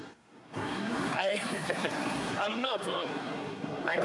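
A man laughing over a remote video-call line, with a steady rush of background noise from the link that comes in under a second in.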